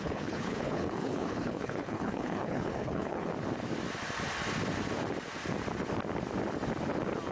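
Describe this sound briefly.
Wind buffeting the microphone at the bow of a moving ship: a steady, loud rushing noise.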